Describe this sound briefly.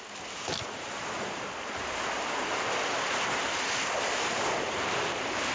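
Ocean surf breaking on a beach.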